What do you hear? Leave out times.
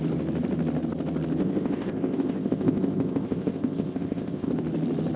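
Helicopter rotors and turbine engines running steadily at flight power, heard from aboard the aircraft as it lifts off and climbs away. A thin steady high whine sits over the low, even drone.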